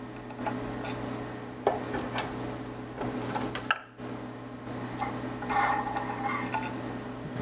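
Small metallic clicks and clinks as an Allen key works out the screw holding the brass saddle nut on a Sherline mill's Z-axis, then brief light metal ringing as the loosened parts are handled about three-quarters of the way through. A steady low hum runs underneath.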